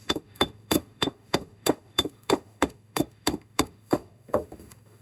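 Steel walling hammer knocking a lip off a piece of Cotswold limestone, dressing it with quick, even blows about three a second. The blows stop a little after four seconds in.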